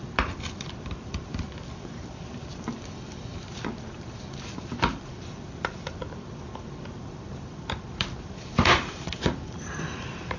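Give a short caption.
We R Memory Keepers Sew Ribbon blade pushed through the slots of its plastic guide plate, punching slits in a sheet of paper.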